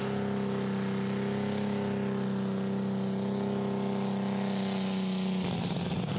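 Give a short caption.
Turbocharged diesel engines of light super stock pulling tractors, held at high rpm as a loud steady drone.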